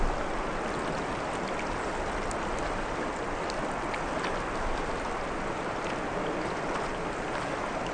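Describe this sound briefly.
River current rushing steadily around a wading angler, an even wash of moving water with a low rumble underneath.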